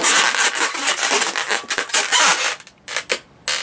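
A 260 latex twisting balloon rubbing against the hands as it is gripped and pulled down into a flower petal twist, dense for the first three seconds, then a few short sharp clicks near the end.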